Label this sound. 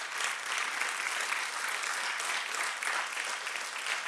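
applause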